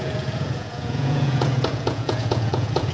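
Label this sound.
hammer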